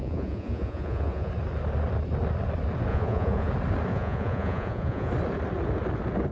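Steady rush of wind buffeting the microphone, mixed with the running noise of the vehicle it rides on, as it travels along a paved road.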